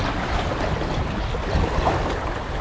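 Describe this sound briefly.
Sea waves washing against rocks, with wind buffeting the microphone.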